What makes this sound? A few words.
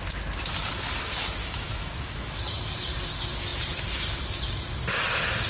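monkey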